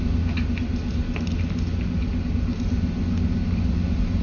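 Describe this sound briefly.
Steady low outdoor rumble with a faint hum, and a few faint scattered ticks.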